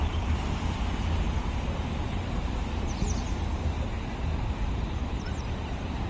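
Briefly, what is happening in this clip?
Outdoor ambience: steady low rumble and hiss of wind on the microphone. Short, high, falling bird chirps come a few times, some in quick pairs.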